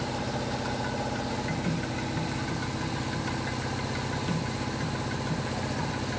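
Tractor's diesel engine idling steadily, with an even, fast knocking beat.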